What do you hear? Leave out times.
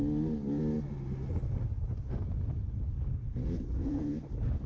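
Dirt bike engine running on a trail ride, its note climbing and dropping several times as the throttle is worked, under heavy wind rumble on the microphone.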